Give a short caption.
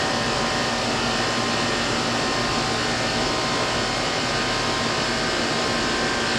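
Carrier Infinity Series outdoor condensing unit running steadily while R-410A refrigerant is charged into it: a constant whir of condenser fan and compressor with several steady hums.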